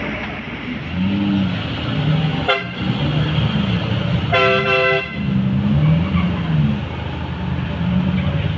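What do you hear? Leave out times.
Engines of trucks, cars and motorbikes running as they climb a steep hairpin bend.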